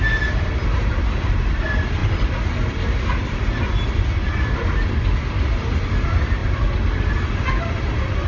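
Freight train of empty coal cars rolling past: a steady low rumble of wheels on rail, with brief high wheel squeals now and then.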